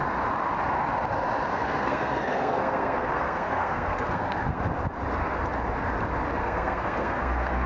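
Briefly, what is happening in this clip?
Wind buffeting the microphone of a handlebar-mounted action camera on a moving bicycle: a loud, steady rushing noise with heavy low rumbles in gusts.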